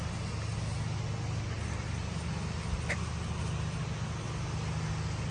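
Steady low mechanical hum, like a running motor or traffic, unchanged throughout, with one brief faint high chirp or click about two and a half seconds in.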